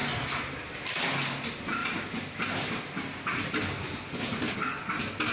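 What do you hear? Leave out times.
Slipper-factory machinery working.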